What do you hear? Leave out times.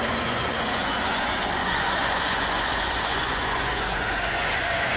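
Diesel semi-truck tractors running as they pass one after another, with engine drone and road noise throughout.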